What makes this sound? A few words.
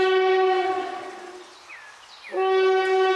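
train horn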